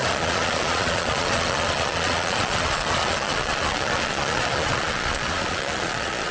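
Steady rush of hot spring water flowing in an open stream, easing slightly near the end.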